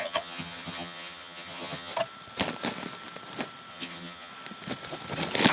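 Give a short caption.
Handling noise as the camera is moved and repositioned.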